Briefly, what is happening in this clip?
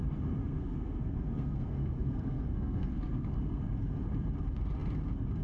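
Jet airliner heard from inside the cabin as it rolls along the runway: a steady, loud rumble of engines and wheels.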